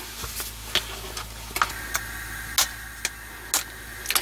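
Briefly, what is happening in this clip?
Cookware being handled on a gas hob.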